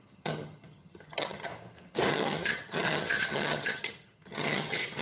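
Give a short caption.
Hand-operated pull-cord food chopper mincing garlic: the cord is yanked again and again.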